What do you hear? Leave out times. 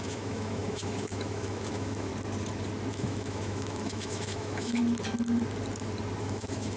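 Lotte Xylitol gum's silver foil wrapper faintly crinkling and crackling as fingers fold and crease it, in scattered small clicks, over a steady low hum.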